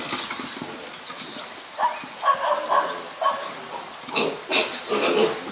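Pigs calling in short calls, one group about two seconds in and another around four to five seconds in.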